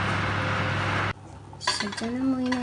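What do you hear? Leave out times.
Steady hum and whir of an oven's convection fan as a metal muffin tray is pulled out on its rack.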